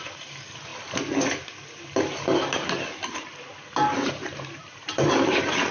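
Metal spoon stirring chicken korma in a metal pot, scraping and clinking against the sides and bottom in irregular strokes, over a low sizzle of the simmering masala.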